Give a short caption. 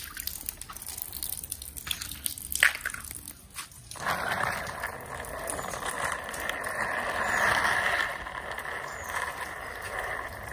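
Small plastic toy vehicles pushed by hand along a wet concrete track, their wheels rolling and scraping in a steady rough noise.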